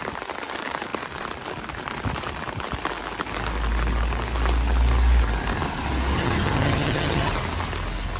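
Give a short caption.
Steady rain falling, with many small drop ticks.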